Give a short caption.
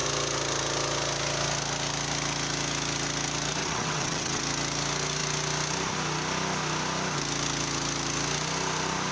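A 9.6-horsepower single-cylinder petrol engine runs steadily at high speed, driving two car alternators under a welding load, with the hiss and crackle of an electric arc welding sheet metal.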